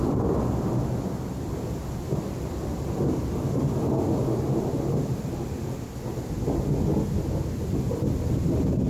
Sound effects > Natural elements and explosions
THUN-Samsung Galaxy Smartphone, CU Thunder, Ripple, Boom Nicholas Judy TDC
A thunder ripple and boom.